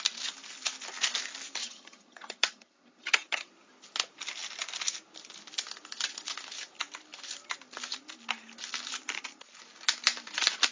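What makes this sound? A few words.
packaging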